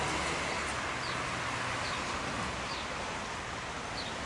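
Road traffic: a motor vehicle's engine running close by over steady road noise.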